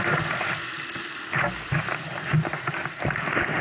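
Irregular knocks and rustling from handling of a scooter-mounted action camera, over a steady low hum.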